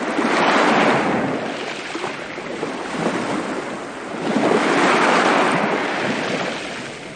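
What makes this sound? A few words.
sea waves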